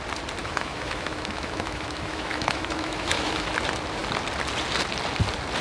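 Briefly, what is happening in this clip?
Rain falling outdoors.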